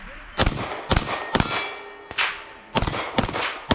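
A timed string of gunshots at steel targets: six or seven sharp shots about half a second apart, several followed by the ring of a struck steel plate, with one miss in the string.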